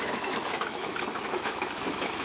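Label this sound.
vehicle engine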